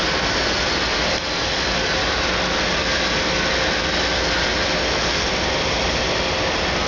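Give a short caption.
Ford 655C backhoe loader's diesel engine running steadily, a continuous even mechanical noise with a faint steady hum in it.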